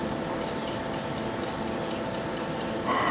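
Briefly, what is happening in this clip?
A person breathing close to the microphone.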